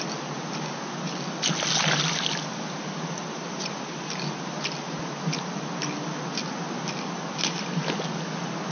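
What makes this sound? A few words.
kayak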